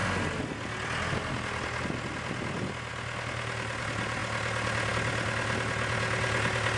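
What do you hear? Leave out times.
The Case 4-390 3.9 L four-cylinder diesel engine of a 1989 Case 580K backhoe running at a steady low speed while the loader arms are worked and the bucket comes down.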